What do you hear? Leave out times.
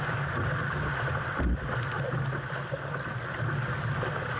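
Water rushing along the hull of a 470 racing dinghy under sail in a strong breeze, mixed with wind buffeting the microphone: a steady, loud noise.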